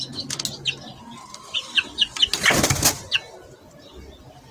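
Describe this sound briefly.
Young Aseel chicks moving about in wood-shaving bedding, scratching and pecking with small rustles and clicks.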